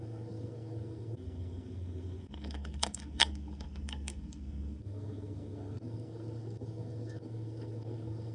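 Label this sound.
nail polish bottle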